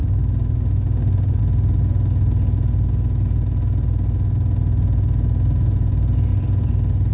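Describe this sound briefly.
Film projector running: a steady motor hum and whir.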